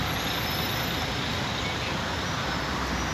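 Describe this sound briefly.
Street traffic with bus and car engines running, a steady wash of road noise without distinct events.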